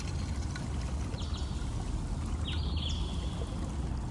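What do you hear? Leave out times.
Steady rushing noise of water running.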